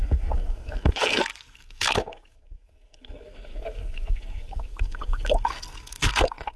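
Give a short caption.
Water sloshing, gurgling and bubbling around a camera held at the waterline, the sound swelling and dropping as the camera dips in and out of the surface, with many sharp knocks and splashes.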